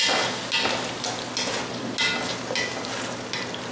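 Wooden spatula scraping the bottom of an enameled Dutch oven of meat sauce, working up the browned bits stuck to the pan while deglazing with beef broth: sharp scrapes about twice a second over a steady sizzle.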